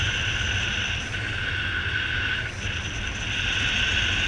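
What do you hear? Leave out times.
Airflow rushing and buffeting over the camera's microphone during paraglider flight, a steady low rumble.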